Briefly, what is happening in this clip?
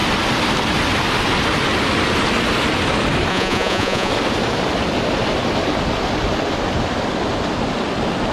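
Stream water rushing and splashing down a narrow rock chute: a steady, unbroken rush.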